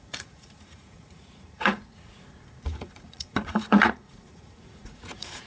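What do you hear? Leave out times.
Clear plastic slime containers being handled and set down: a series of irregular plastic knocks and clicks.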